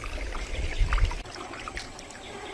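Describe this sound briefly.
Shallow rocky stream trickling steadily, with scattered light knocks and small splashes.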